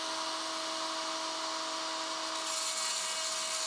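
Handheld rotary tool with a cutoff wheel running at a steady speed, cutting through a rusty steel screw on the clamp band of a vacuum brake booster. It starts abruptly and holds an even, high-pitched whine with a hiss of cutting.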